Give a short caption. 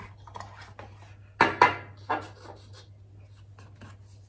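Cardboard product box being opened and handled by hand: scattered rustles, scrapes and taps of the carton and its paperboard insert.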